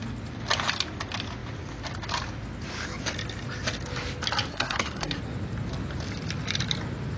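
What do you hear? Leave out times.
Several cats eating dry kibble from plastic bowls: a run of small crunches and clicks.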